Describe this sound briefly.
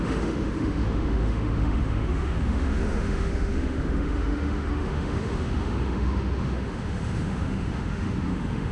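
Steady urban road traffic: passing cars and other motor vehicles, engines and tyres running together.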